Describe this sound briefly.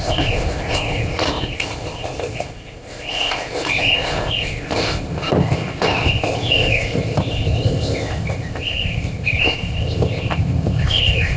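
Birds chirping and singing, the chirps repeating steadily throughout.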